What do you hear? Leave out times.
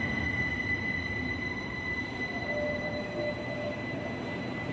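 Algiers Metro train pulling into an underground station: a steady rumble that grows as it approaches.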